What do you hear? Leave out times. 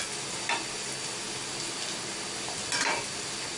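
Chopped onion and green chillies frying in oil in a metal karahi, with a metal spatula scraping and clinking against the pan.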